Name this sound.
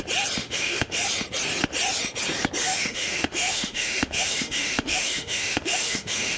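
air pump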